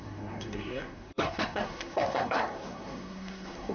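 A quick run of about five sharp, clattering knocks of hard objects, the loudest sounds here, starting about one and a half seconds in after an abrupt cut.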